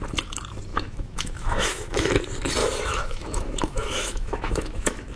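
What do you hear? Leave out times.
Close-miked mouth sounds of a person biting and chewing braised meat on the bone: wet, sticky bites and chewing with many small clicks and smacks, going on throughout.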